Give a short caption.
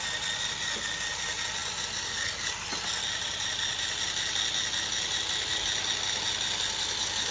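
Hurricane Spin Scrubber motorised brush running steadily, its motor and gears whirring as the spinning brush head scrubs around the base of a wet chrome kitchen tap and the sink.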